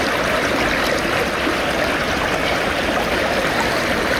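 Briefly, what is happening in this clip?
Shallow mountain stream running over smooth rock slabs and spilling through a small chute: a steady, even rush of flowing water.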